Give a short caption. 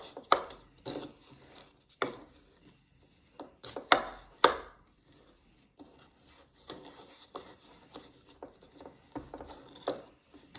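Pestle pounding and grinding jelly candies in a mortar: irregular knocks of the pestle against the mortar, with scraping and rubbing between strikes.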